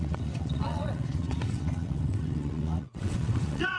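Short shouted calls from futsal players over a loud, steady low rumble. The sound drops out briefly about three seconds in.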